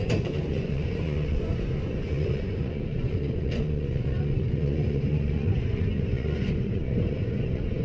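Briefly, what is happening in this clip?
Intamin Swiss Bob bobsled coaster car climbing its lift hill.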